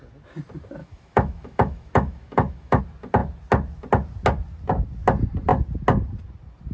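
A hammer striking a knockdown tool against a Ford Escort Cosworth's door panel in a steady run of about a dozen sharp taps, roughly two and a half a second, starting about a second in. This is paintless dent removal: tapping down the raised metal around a door ding that has been pushed out from behind.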